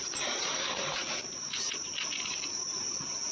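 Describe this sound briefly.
Knife cutting through watermelon flesh and rind, with pieces set down on a steel plate.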